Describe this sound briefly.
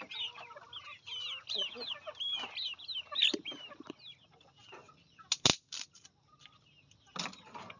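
A flock of young chickens feeding, with constant high peeping and clucking from many birds at once and scattered light taps.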